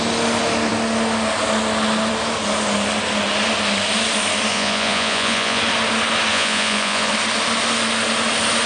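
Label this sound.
tractor engine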